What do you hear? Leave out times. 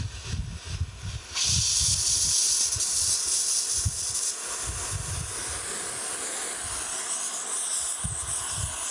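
Oxy-acetylene torch with a smaller rosebud tip, lit and hissing as it heats a cracked cast-iron casting for brazing.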